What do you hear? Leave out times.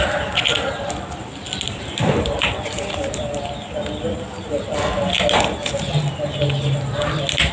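Steel nail nippers cutting and chipping at a thick, overgrown toenail.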